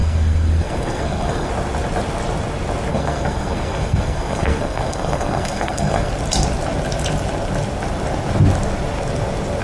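Meat frying gently in oil in a stainless steel pot, a faint steady sizzle with scattered small pops. There are a few sharper taps as mushrooms are dropped in by hand, the loudest about two-thirds of the way through.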